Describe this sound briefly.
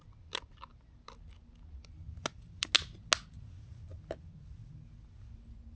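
Camping kit being handled: irregular clicks and light knocks.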